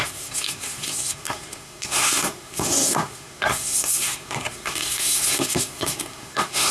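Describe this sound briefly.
Stiff cardstock being folded by hand and its creases rubbed down, the card sliding and scraping on the work mat in a run of irregular rubbing strokes.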